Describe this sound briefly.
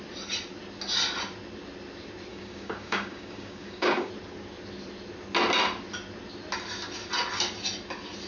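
A utensil scraping and clinking against a nonstick pan in short, irregular bursts as a lump of butter is rubbed over its hot surface.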